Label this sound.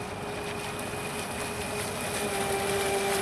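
RC boat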